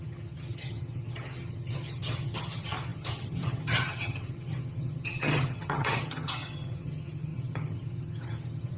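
Kitchen knife cutting grilled chicken on a wooden cutting board: scattered knocks and scrapes of the blade on the board, with a quick run of louder knocks about five to six and a half seconds in. A steady low hum runs underneath.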